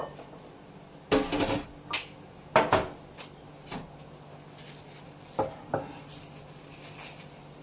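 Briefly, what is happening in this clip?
Kitchenware clattering and clinking.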